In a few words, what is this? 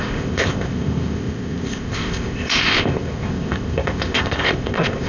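paintbrush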